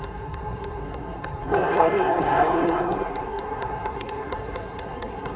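Air horn of an approaching CN SD75I diesel locomotive sounding one blast of about a second and a half, a chord of several tones starting about one and a half seconds in, over a steady rapid ticking.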